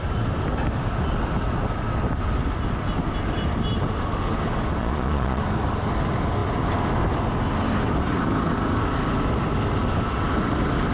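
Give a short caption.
Steady rumbling noise of a moving road vehicle travelling along the road, with no break or change.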